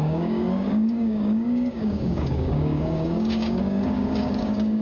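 Rally car's engine heard from inside the cabin, revving up hard under acceleration. About two seconds in the revs drop briefly at a gear change, then climb again and hold high.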